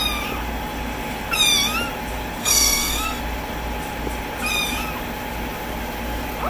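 Kitten meowing: five short, high-pitched mews, each about half a second long, spaced a second or more apart.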